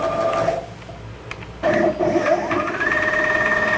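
Stepper motors of a DIY CNC router driving the gantry in a jog move: a steady whine that stops under a second in, then, about two seconds in, a second move whose whine climbs in pitch, holds high, and starts to fall near the end as the axis slows.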